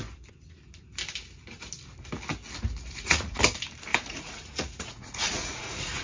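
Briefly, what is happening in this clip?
Hands unpacking a cardboard shipping box: packing tape peeled off and plastic wrapping and cardboard crinkling and rustling, in an irregular string of crackles and taps.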